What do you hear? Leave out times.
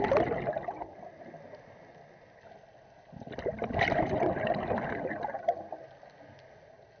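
Scuba diver breathing through a regulator underwater.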